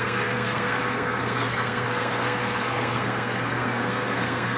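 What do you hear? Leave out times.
Water running steadily into a bathtub from the tap and shower hose, with a steady hum under it and a few light knocks.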